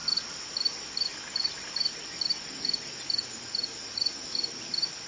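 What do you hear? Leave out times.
Insect chorus: a steady high trill with a regular chirp pulsing over it throughout.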